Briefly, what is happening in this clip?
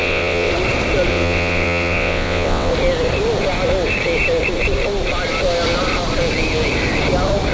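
A distant station's voice coming in over 17-meter SSB through the Xiegu G90 transceiver's speaker, heard through steady band noise.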